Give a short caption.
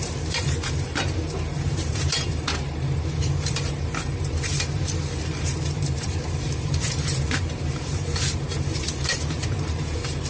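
Hands kneading a ball of dough in a steel plate, with scattered sharp clicks of glass bangles knocking together and against the metal, over a steady low hum.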